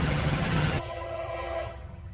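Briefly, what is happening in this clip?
Freight train passing with a steady rumble of cars on the rails.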